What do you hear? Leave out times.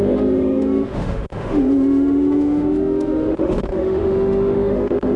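Ford Focus ST's turbocharged four-cylinder engine, heard from inside the cabin under hard acceleration.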